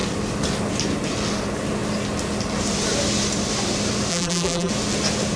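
Steady background room noise with a constant low hum, like ventilation or machinery, with a few faint ticks early on and a high hiss joining about halfway through.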